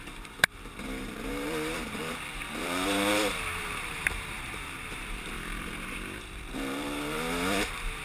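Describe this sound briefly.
KTM dirt bike engine revving up and falling off again and again as the bike is ridden over a rough trail, with several sharp knocks along the way.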